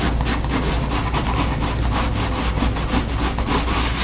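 Pencil shading on drawing paper: faint, quick back-and-forth strokes, about five a second, laying in a dark tone.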